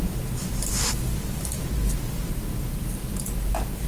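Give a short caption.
A few faint, scattered clicks over a low steady hum.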